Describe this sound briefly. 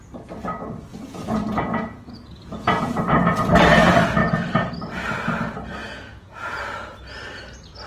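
A heavily loaded barbell, 182.5 kg, being pulled from and set back down on the steel pins of a power rack during rack pulls.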